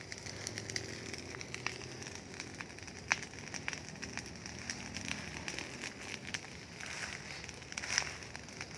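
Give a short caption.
Burning rubbish and dry grass crackling, with many sharp pops over a steady hiss.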